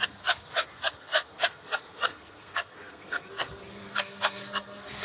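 Kangaroo making a rapid series of short, sharp clicking calls, about three to four a second, with a couple of brief pauses.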